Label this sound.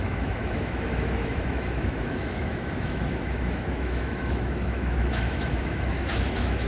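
background rumble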